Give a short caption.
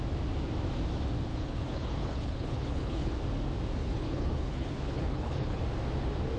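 Chevrolet Colorado ZR2 Bison pickup driving along soft beach sand: a steady low rumble of engine and tyres mixed with wind noise, unchanging throughout.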